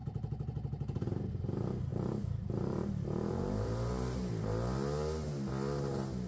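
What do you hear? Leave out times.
Benelli Velvet scooter's single-cylinder four-stroke engine running on its original ignition coil, just after starting.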